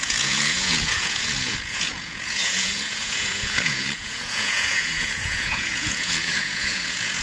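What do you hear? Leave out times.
Small string trimmer running, its spinning line whipping through grass with a steady hiss, the motor's pitch rising and falling over and over as it cuts.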